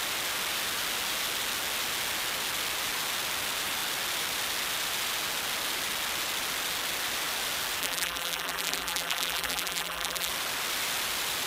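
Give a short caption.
Loud wind rush over the microphone of a camera mounted outside a Pitts biplane in flight: a steady, even hiss that buries the engine sound.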